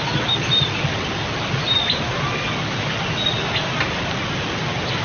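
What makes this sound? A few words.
bird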